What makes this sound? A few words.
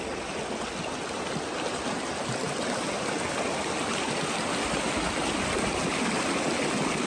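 stream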